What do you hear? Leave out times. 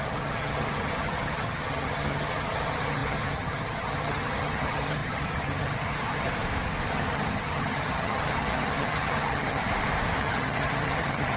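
Surf washing steadily onto a sandy beach, with wind buffeting the microphone.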